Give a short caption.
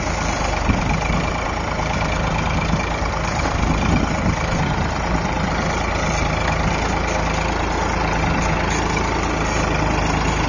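Eicher 485 tractor's three-cylinder diesel engine running steadily, growing gradually louder.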